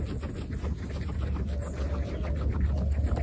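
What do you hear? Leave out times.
Guinea pigs chewing fresh grass close up: a faint, rapid crunching made of many small clicks, over a low steady hum.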